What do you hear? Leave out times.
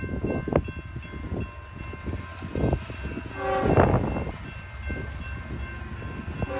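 Air horn of a Union Pacific GE ET44AC (C45ACCTE) freight locomotive, sounded in four separate blasts as the train approaches a grade crossing.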